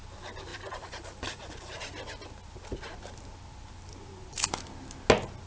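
Cardstock being handled while a liquid glue bottle's tip is rubbed across it: faint scratchy rustling over a steady low hum, with two sharp clicks less than a second apart near the end.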